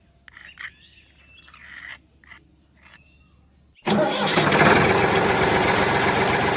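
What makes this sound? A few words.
motor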